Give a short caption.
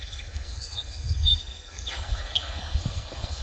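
Several birds calling in riverside bush, with short high chirps and whistles repeating on and off throughout. Underneath there is a low steady rumble and a few faint clicks.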